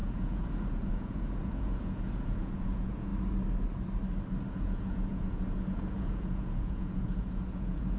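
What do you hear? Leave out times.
Cabin noise of a 2017 BMW 116d on the move: its 1.5-litre three-cylinder turbodiesel running under steady load, with tyre and road rumble, as a constant low hum.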